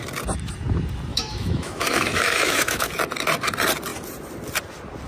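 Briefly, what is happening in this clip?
Ice scraper scraping frost and ice off a car windshield in irregular, repeated strokes.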